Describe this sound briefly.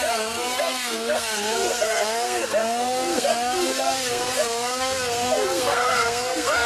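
Chainsaw engine running and being revved over and over.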